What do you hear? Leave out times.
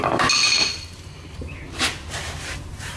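Sharp metallic blows on a gear puller loading a rust-seized lawnmower blade adaptor.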